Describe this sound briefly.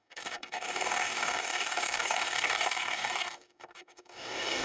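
Power saws cutting primed wooden baseboard trim in three short cuts with brief pauses between them. The last cut is on a miter saw, and its motor whine falls as the blade spins down.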